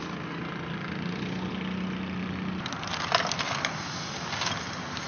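Plastic bag crinkling as food is tipped from it into a frying pan, in short crackly bouts from about three seconds in, over a steady low hum that stops just before.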